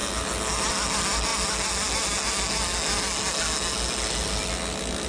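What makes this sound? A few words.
fishing reel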